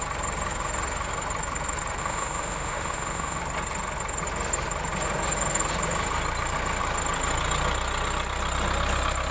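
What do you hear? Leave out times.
Case backhoe loader's diesel engine running while the machine works with its pallet forks, the engine note rising and falling at times.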